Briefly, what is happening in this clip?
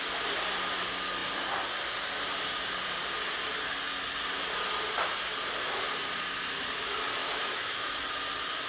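Ultenic U16 Flex cordless stick vacuum running on eco mode over a wooden floor: a steady motor whine over a low hum.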